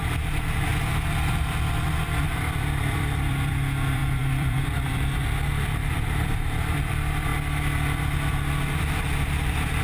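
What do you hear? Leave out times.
Kawasaki Ninja sport bike engine under way, heard with wind and road rush.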